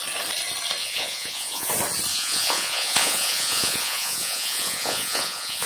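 Sliced onions sizzling as they fry in hot oil in an aluminium pot, stirred with a perforated metal spoon that scrapes and taps against the pot.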